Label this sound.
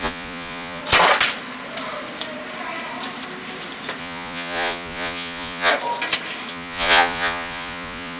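inspection camera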